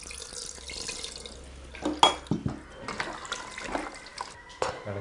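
Water poured from a steel tumbler into an aluminium pressure cooker of masala-coated beef, a soft splashing hiss for about the first two seconds. Then a hand mixes the wet meat in the pot, with squelching and a few sharp knocks.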